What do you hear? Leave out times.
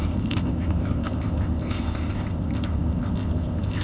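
Steady low hum inside a car cabin, with faint chewing and a few small clicks scattered through it.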